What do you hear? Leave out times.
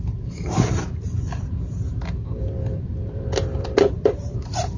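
Plastic handling noise from a Sharp JC-128 portable cassette player being turned over in the hands.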